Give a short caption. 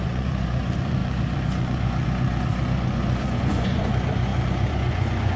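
Diesel engine of a Case 580 backhoe loader running steadily close by, an even low hum.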